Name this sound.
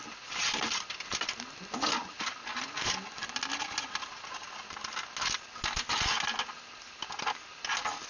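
power drill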